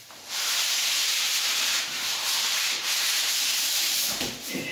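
Plastic-wrapped harmonium being slid out of its thermocol-lined cardboard box: a loud, steady scraping rub for about four seconds, then a few low knocks near the end.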